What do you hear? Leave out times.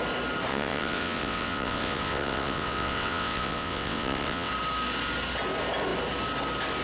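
Liebherr R9200 mining excavator running and travelling slowly on its crawler tracks, a loud, steady, dense machine noise. A thin high beeping tone sounds on and off over it.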